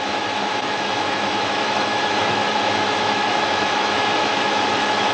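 Harrison M300 metal lathe running under power feed, taking a 4 mm deep cut in a mild steel shaft with an indexable insert tool. It makes a steady machine whir with a constant high tone, growing slightly louder through the cut.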